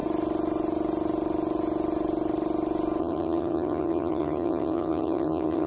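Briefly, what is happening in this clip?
A motor running steadily: an even hum with a fast, regular pulse that holds the same speed throughout.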